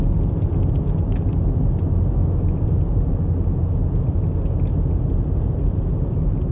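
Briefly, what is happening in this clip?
Steady low road and engine rumble of a car, heard from inside the moving cabin, with a few faint ticks now and then.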